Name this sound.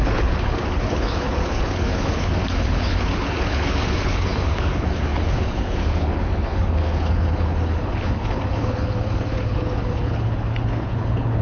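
road traffic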